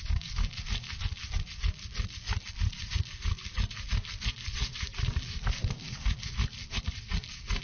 wet rag rub
Cleaning and rubbing a surface with a wet rag.
rub, cloth, dishrag, fabric, grind, friction, cleaning, rubbing, rag